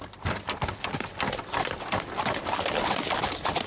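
Horse hooves clip-clopping as a horse-drawn carriage approaches, the hoofbeats growing louder over the first few seconds.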